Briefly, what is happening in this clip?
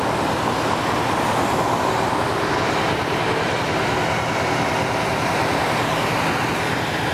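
Federal Q2B mechanical siren on a 2005 Seagrave fire engine, winding up and coasting down in repeated wails as the truck pulls away.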